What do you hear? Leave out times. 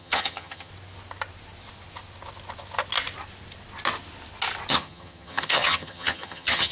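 Light metal clicks and clinks from taking apart an Autolite 4100 carburetor: small parts, screws and tools tapping on its aluminium body.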